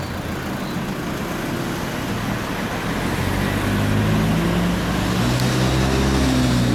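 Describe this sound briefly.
A motor vehicle passing by.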